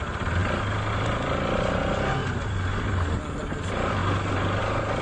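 Bajaj Pulsar RS200 motorcycle's single-cylinder engine running while being ridden, a steady engine note with a fluctuating higher layer over it.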